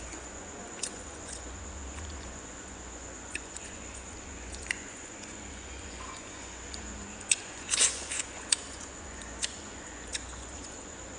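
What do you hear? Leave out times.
Close-up eating sounds: chewing, wet mouth squishes and lip smacks as pieces of mutton curry are bitten and eaten by hand, with scattered sharp mouth clicks over a steady low hum.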